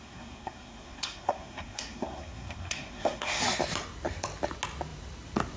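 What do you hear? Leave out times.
A baby's hands patting and slapping at a sofa cushion: faint scattered taps and clicks.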